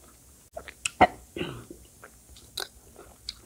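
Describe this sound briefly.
A person chewing silkworm pupae close to the microphone: faint, scattered wet clicks and mouth sounds.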